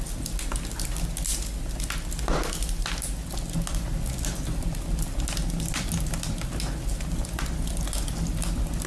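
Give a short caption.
Wood fire crackling in a fireplace: irregular sharp snaps and pops over a steady low rumble.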